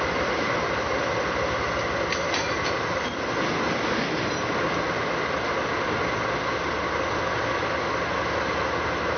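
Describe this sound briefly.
A pair of DD51 diesel-hydraulic locomotives run past slowly with tank wagons, their engines running steadily.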